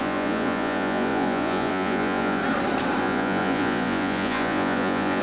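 Glassblowing furnace's burner running with a steady rushing noise, and a short high hiss about four seconds in.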